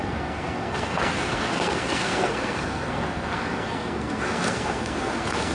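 Steady outdoor background hiss with faint voices, and a few sharp clicks about two seconds in.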